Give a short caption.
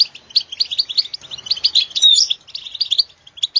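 Several European goldfinches twittering: a dense, unbroken stream of fast chirps and trills, with short pauses about a quarter and half way through. These are the group twittering calls of mating and breeding readiness.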